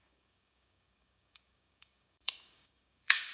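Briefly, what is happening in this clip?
Small plastic makeup compacts being handled.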